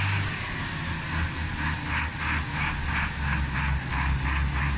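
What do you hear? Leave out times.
International 1255 tractor's diesel engine running through a straight-pipe exhaust as the tractor pulls out. It gets louder as it goes.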